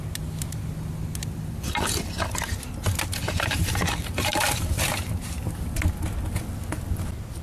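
A handful of thin dry sticks clattering and scraping together as they are fed into a rocket stove's firebox. The handling comes in a run of quick clicks and rustles, with one sharp knock about two-thirds of the way through.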